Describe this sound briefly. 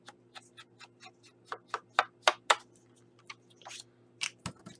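Ink pad dabbed and rubbed along the edges of a card panel: a run of irregular light taps and short scuffs.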